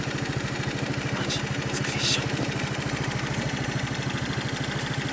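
Suzuki Choinori scooter's small air-cooled OHV single-cylinder engine idling with an even, rapid putter. Two short hissing sounds come about one and a half and two and a half seconds in.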